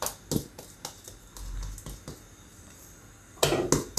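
Hands patting and flattening a ball of soft kulcha dough: a few faint slaps spread out, then a louder cluster of taps near the end as the dough is pressed down onto a wooden rolling board.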